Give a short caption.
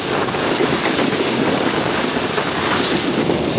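Diesel-hauled passenger train approaching and passing close by. A rumble builds.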